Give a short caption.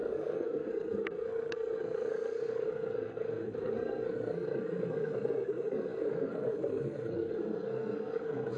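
Steady droning hum over a rushing noise, heard underwater through a submerged camera during a scuba dive.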